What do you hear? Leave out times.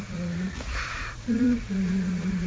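A voice humming a slow, lullaby-like tune in short phrases, each stepping down in pitch and ending on a longer held note, over a steady low hum.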